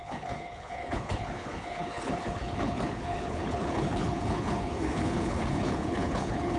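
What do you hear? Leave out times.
A Sotetsu Line electric commuter train passes at a level crossing, its wheels clattering over the rails.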